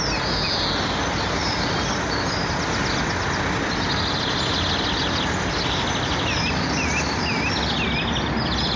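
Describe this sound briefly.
Birds singing in a dawn chorus, short trilling phrases coming one after another, over a steady background hum.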